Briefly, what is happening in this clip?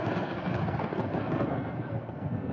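Thunder.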